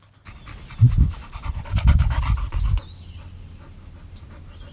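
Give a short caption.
Yellow Labrador retriever panting after running and fetching.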